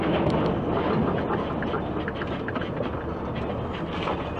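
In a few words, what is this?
car crash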